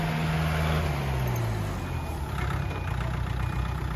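Kubota L1-26 tractor's diesel engine running, its pitch dropping about a second in as it is throttled back, then settling to a steady idle.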